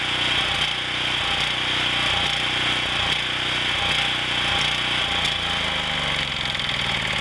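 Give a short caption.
A PowerBack 5000-watt generator's 9 HP Briggs & Stratton Vanguard OHV single-cylinder engine runs steadily.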